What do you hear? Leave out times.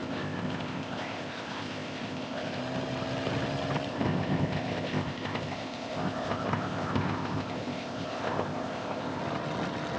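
Kymco MXU 300 quad's engine running while riding, over a steady haze of wind and road noise.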